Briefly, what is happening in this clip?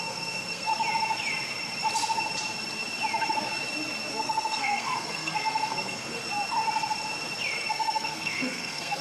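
Forest ambience of insects and birds.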